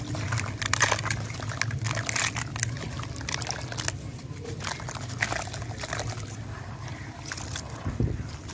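Hands crumbling a dry sand chunk into powder: gritty crunching and crackling, with a steady low drone underneath. Near the end the hands plunge into a bowl of water, sloshing and squelching.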